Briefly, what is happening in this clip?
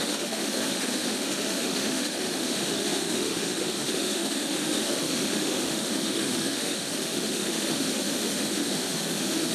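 Heavy hailstorm: hail and rain pelting the ground, lawn and parked vehicles in a dense, steady roar.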